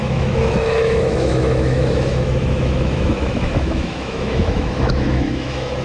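Bucket truck's engine running steadily, a low even hum with a constant higher whine over it.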